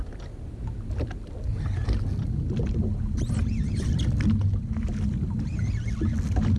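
Steady low rumble around a Sea-Doo jet ski on open sea, with scattered light clicks and knocks.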